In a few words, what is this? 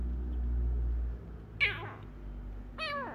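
kitten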